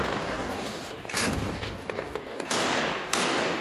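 Gunfire in urban combat: about four loud, sharp reports roughly a second apart, each trailing off in an echo.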